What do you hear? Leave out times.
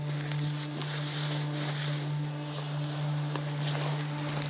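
A tinder bundle of dry grass, jute twine and birch bark, just lit from a flint-and-steel ember, burning in open flame.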